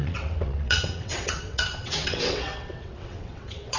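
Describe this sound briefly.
Metal spoon clinking against a small porcelain bowl as food is scooped, in two runs of quick light clinks.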